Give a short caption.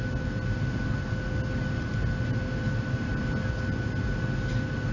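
Boeing 737-700 cabin noise in flight: a steady, even rumble of engines and airflow, heard from inside the cabin, with a steady high whine from the CFM56 turbofans on top.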